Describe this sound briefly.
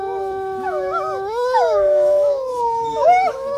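Several wolves howling together.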